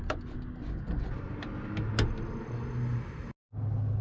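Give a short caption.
Clicks, knocks and clatter of cooking gear being handled at a propane camp stove and a roof vent fan.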